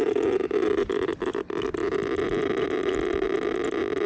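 Berthold LB 1210B radiation monitor's loudspeaker clicking so fast, somewhere between 120 and 200 counts a second, that the clicks run together into a steady crackle. The rate is about ten times the 18–20 counts a second of background and marks a uranium-bearing piece of copper shale.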